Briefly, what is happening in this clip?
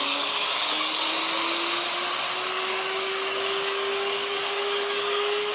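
Craftsman plunge router switched on.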